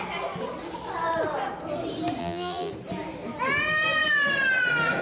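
Children's voices and chatter in a hall, with one long, high-pitched shout or squeal about three and a half seconds in that falls slightly in pitch before it stops.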